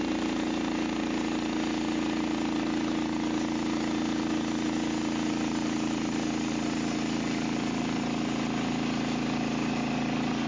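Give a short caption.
Norwood LumberMate portable band sawmill's gas engine running steadily at a lower speed.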